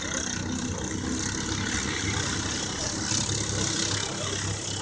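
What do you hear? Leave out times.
Racing kart engines running around the circuit.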